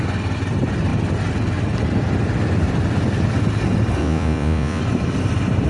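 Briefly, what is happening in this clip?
Motor scooter engine running steadily while riding along a road, with a steady low hum under wind and road noise.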